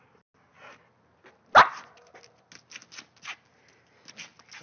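A dog barks once, loud and sharp, about two seconds in, followed by a string of short, quieter sounds as it goes at a burning object to put the fire out.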